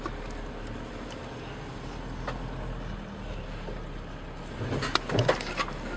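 Pickup truck driving off-road over bush terrain, heard from inside the cab: a steady low engine and road drone, with a burst of knocks and rattles about four and a half seconds in.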